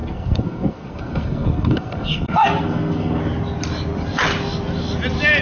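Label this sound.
softball bat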